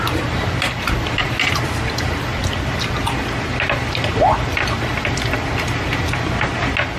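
Close-up eating sounds from a person chewing soft steamed egg: irregular soft clicks and smacks from the mouth and from wooden chopsticks against a plate. A steady low hum runs underneath.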